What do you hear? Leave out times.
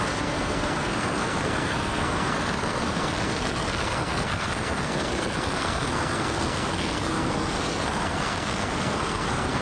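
Kawasaki Ninja ZX-10R at riding speed: steady wind rush over the microphone.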